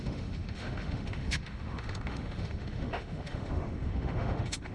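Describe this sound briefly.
Mountain bike descending a rocky dirt singletrack at speed: a continuous rough rumble of wind on the microphone and tyres on dirt and stones.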